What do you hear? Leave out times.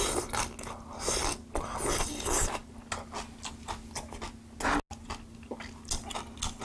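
A person chewing a mouthful of braised hairtail and rice close to the microphone, with many small wet clicks and crunches coming in irregular clusters, over a steady low hum.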